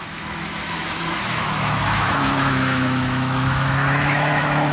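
Hill-climb race car accelerating up the course towards the listener, its engine getting louder and its pitch climbing steadily.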